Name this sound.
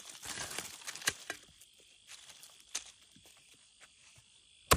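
hoe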